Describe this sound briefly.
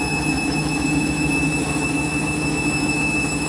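Front-loading washing machine spinning a half load.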